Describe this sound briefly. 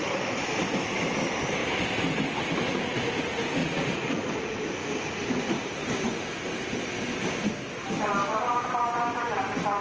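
KRL commuter electric train passing through the station at speed without stopping: a long steady rush of wheels on rails.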